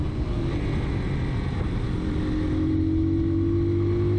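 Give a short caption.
Brixton BX5 motorcycle engine running under way, over a steady rush of wind.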